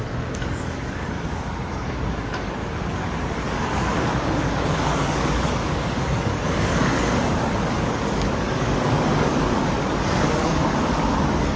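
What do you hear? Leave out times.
Road traffic: car engines running and passing close by, with a low engine hum from vehicles that swells and fades throughout.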